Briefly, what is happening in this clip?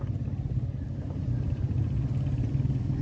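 Street traffic: car and motorcycle engines running steadily.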